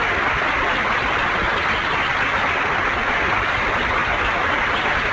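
Steady applause, many people clapping at once in a dense, even patter.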